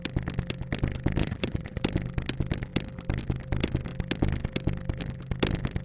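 A rapid, irregular string of sharp cracks, many a second, over a steady low hum.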